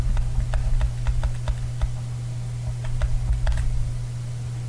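Stylus tapping and scratching on a graphics tablet during handwriting: irregular light clicks, several a second, thinning out near the end. A steady low hum lies underneath.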